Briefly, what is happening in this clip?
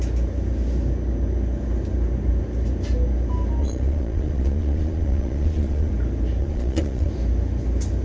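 Mugunghwa-ho passenger train running along the line: a steady low rumble with faint, irregular ticks now and then.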